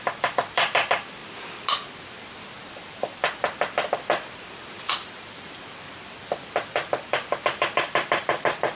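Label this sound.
stick tapping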